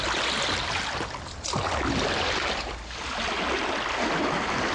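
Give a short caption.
Kayak moving down a flowing river: water rushing and splashing around the hull.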